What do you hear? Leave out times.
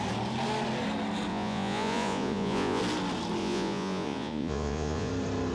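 Pro 4 off-road race truck engine running loud and low inside the cockpit.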